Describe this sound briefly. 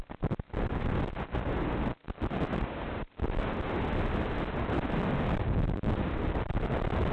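Loud, steady rush of air buffeting the onboard microphone of a fast, low-flying FPV flying wing. It cuts out briefly several times.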